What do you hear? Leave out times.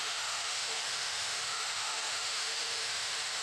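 Electric angle grinder running steadily with a 3000-grit dry resin diamond polishing pad pressed on a marble floor: a constant motor whine that wavers slightly in pitch as it is worked, over the hiss of the pad on the stone.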